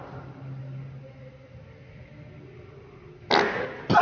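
Mostly quiet, then near the end a short, loud, noisy fart from a man straining to press a barbell on a bench.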